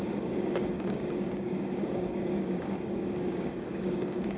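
Airbus A320 cabin noise while taxiing: a steady drone of the jet engines at taxi idle and the cabin air, with a constant low hum. A few faint clicks.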